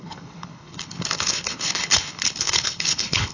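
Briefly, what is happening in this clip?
Large kitchen knife cutting through the crisp crackling of roast pork belly.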